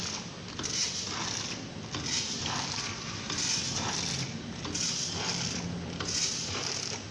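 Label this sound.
packing machine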